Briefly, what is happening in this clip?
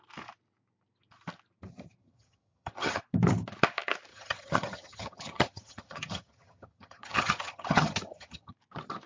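Cardboard hobby box of Topps Prime football cards being torn open and its card packs pulled out.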